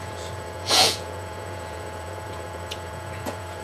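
A single sharp sneeze about a second in, the nose irritated by inhaled cinnamon powder, over a steady low electrical hum.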